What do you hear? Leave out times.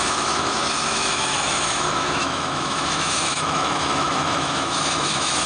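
Bandsaw running and cutting through a thick block of timber, a steady mechanical noise with a constant high tone.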